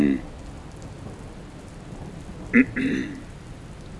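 Steady hiss of rain on a car, heard from inside the cabin. A brief voice sound comes about three seconds in.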